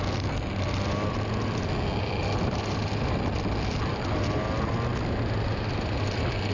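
Two-stroke kart engines racing at full throttle, heard from on board one kart, with other karts close ahead. The engine note rises and falls with the throttle through the corner.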